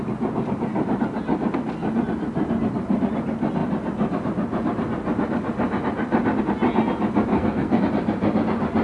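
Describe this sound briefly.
Steam locomotive working, its exhaust beating rapidly and steadily and growing louder.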